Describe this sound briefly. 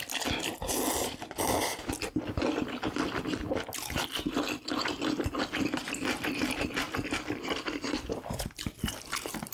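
Close-up chewing of a mouthful of gimbap and spicy ramyun noodles: a steady run of crunching, wet chewing sounds that stops briefly a few times.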